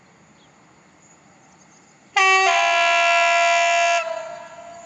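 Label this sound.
freight train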